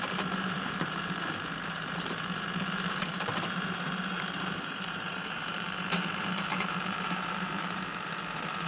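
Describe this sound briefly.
Wooden cat automaton running under a small belt-driven motor.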